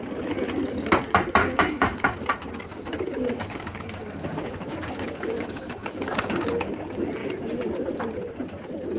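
A flock of domestic pigeons cooing, with a quick run of about eight sharp wing claps a little over half a second in as birds take off and land.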